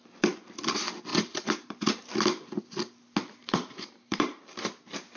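Earbud headphone plug jabbing and scraping at the packing tape on a cardboard box to cut it open: a quick, uneven series of sharp scrapes and taps, about two or three a second.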